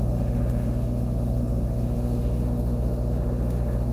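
Running aquarium's filter making a steady low hum with an even wash of water noise.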